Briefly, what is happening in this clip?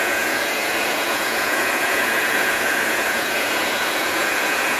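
Handheld hair dryer running steadily, blowing air over wet paint on a canvas.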